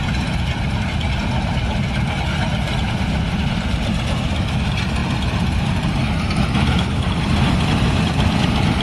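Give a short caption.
Combine harvester running while harvesting soybeans.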